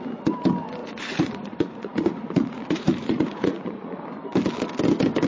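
Fireworks going off: irregular sharp bangs and crackles, coming thick and fast in a rapid run near the end.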